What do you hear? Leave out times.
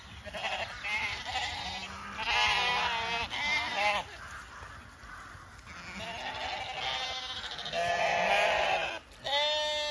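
A flock of Zwartbles sheep and lambs bleating, many overlapping calls.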